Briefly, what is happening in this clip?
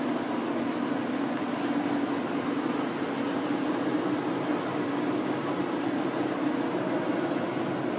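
American Pacemaker engine lathe running steadily under power, its geared headstock and lead screw turning with the carriage set to feed for a coarse thread.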